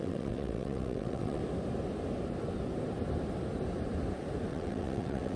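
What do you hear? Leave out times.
Sea surf breaking and washing up a sandy beach, with wind rumbling on the microphone; a steady, even rush of noise.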